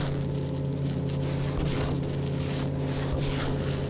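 A small motor running with a steady low hum, with wind gusting on the microphone and a few soft clicks.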